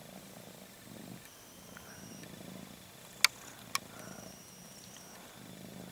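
A domestic cat in labour purring softly, in slow pulses. Two sharp clicks about half a second apart come midway and are the loudest sounds.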